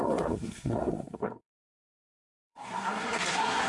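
Wind and handling noise on the camera microphone outdoors in snow, cut off abruptly about one and a half seconds in. After about a second of silence, the sound of a hockey game in an ice rink comes in, with echoing voices and play noise.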